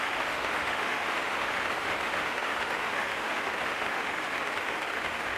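Audience applauding, steady and sustained.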